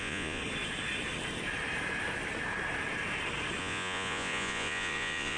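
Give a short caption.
Steady wind and road noise from a moving vehicle on the road, with a faint steady engine whine.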